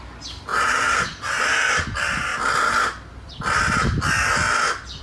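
A crow cawing: six loud caws of about half a second each, in two runs of three with a short pause between them, starting about half a second in.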